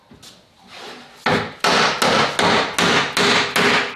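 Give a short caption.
Mallet blows on a wooden block on top of a veneered MDF carcass, knocking the glued joints together.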